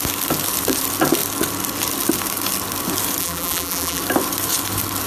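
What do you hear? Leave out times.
Cut okra sizzling in a little oil in a nonstick pan while being stir-fried to crisp it, with scattered scrapes and light knocks of a wooden spatula against the pan.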